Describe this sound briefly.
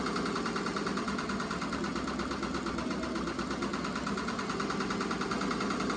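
Ricoma MT-2002-8S multi-needle embroidery machine running, its needle stitching rapidly through a hooped towel in a fast, steady mechanical rattle.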